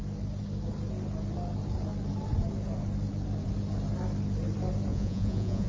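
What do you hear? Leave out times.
Steady low hum and rumble in the background of an old Quran recitation recording, growing gradually louder, with faint indistinct voices, in the pause between verses.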